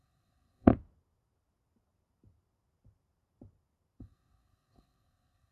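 A cat toy being slapped down onto a carpeted floor: one sharp thump about half a second in, then four much fainter taps about half a second apart.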